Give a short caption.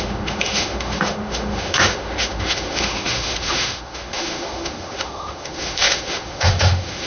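Knife work on a wooden chopping board: scattered taps and snaps as bok choy stalks are cut and pulled apart.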